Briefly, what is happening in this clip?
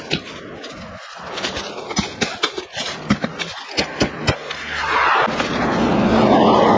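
A string of sharp, irregular clicks and snaps.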